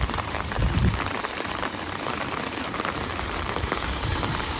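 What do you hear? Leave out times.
Steady rain pattering on the street.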